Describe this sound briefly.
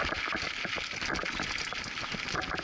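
Scott Aspect 35 mountain bike ridden fast down a dirt singletrack: tyre and rolling noise with constant rattling and jolts from bumps in the trail, under heavy wind buffeting on the action camera's microphone.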